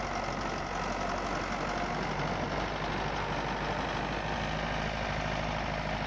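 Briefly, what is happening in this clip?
Tractor engine running steadily, its note shifting slightly a few times.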